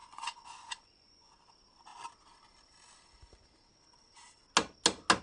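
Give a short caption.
Abrasive blasting in a sandblasting cabinet.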